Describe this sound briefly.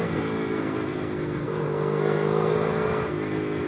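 Honda CBR250RR parallel-twin engine running under way as the bike picks up speed. The engine note steps up and down several times as the throttle is opened and eased, with wind and road noise underneath.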